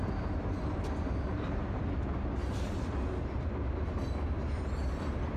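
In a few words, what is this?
freight train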